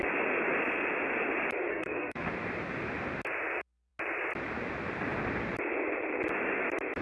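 Shortwave SSB receiver on the 40-meter band putting out loud, steady hiss and static with no readable signal, a sign of poor band conditions. The hiss has several brief dropouts and cuts out completely for about a third of a second near the middle.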